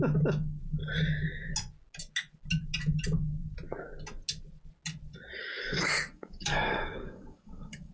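Irregular small metal clicks and scrapes as the bent shielding of a damaged laptop headphone jack is picked and pried at, with a short breathy exhale about six seconds in.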